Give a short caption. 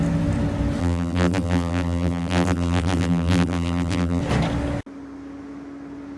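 Diesel engines of a dump truck and excavator running steadily with a held whine, over scattered sharp knocks and clanks and low rumbling swells.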